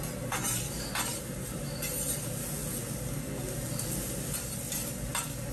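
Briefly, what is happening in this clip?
Sliced zucchini and onion sizzling on a steel teppanyaki griddle while a chef stir-fries them with metal spatulas. Frequent sharp, irregular clicks and scrapes of the steel spatulas on the flat-top sound over the steady frying.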